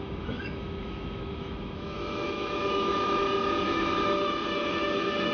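DB class 146 electric locomotive passing slowly at close range: a rumble of wheels on rail with a steady whine of several held tones from its traction equipment, which grows louder about two seconds in.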